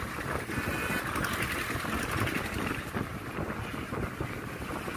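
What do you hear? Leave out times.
Wind rushing over the microphone with steady road noise from a vehicle moving across a bridge.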